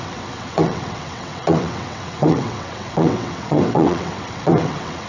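Fingertip taps on the glass of an interactive touchscreen display, about nine short, sharp taps less than a second apart, as menu options are picked one after another.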